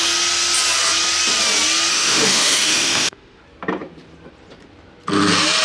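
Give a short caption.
Angle grinder fitted with a sanding disc sanding a wooden board, its motor whine dipping in pitch each time it is pressed into the wood.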